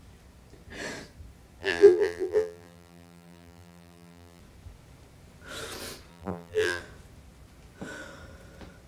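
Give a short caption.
A woman sobbing in gasping bursts.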